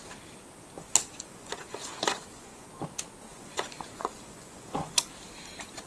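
Spoon and spatula clinking and scraping against a stainless steel mixing bowl and an aluminium foil baking pan while thick cornmeal batter is scooped and spread: scattered, irregular light clicks and knocks.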